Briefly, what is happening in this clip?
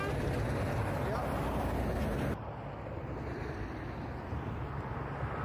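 Motorway traffic passing.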